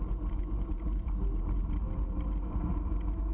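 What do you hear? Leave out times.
Mountain bike riding fast on a dirt fire road: heavy wind rumble on the camera microphone, with tyre noise on the gravelly track and a steady scatter of clicks and rattles from the bike.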